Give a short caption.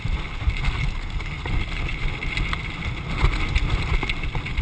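Downhill mountain bike descending a rough dirt track at speed: wind buffeting the microphone in a steady rumble, with frequent rattles and knocks from the bike jolting over bumps.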